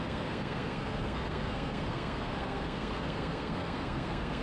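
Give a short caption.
Steady outdoor background noise, a constant hiss and low rumble with no distinct events.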